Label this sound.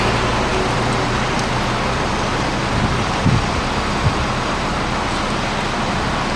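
traffic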